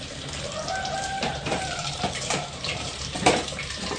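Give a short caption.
Tap water running into a sink while dishes are washed by hand, with a few sharp clinks of crockery.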